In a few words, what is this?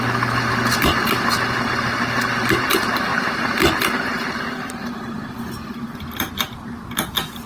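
ceiling fan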